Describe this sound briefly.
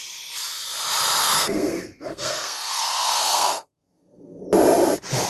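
Cobra hissing.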